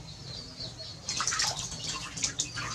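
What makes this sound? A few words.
water splashing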